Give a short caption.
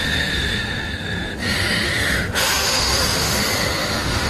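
A person breathing out long and forcefully through the mouth, two drawn-out hissing breaths that start sharply and slowly fade.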